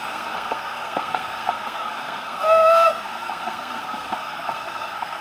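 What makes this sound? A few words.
steam whistle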